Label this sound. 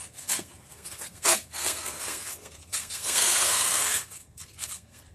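styrofoam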